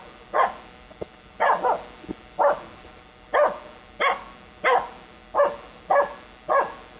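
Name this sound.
dog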